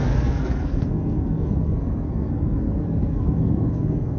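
A car driving, heard as a steady low rumble of engine and road noise.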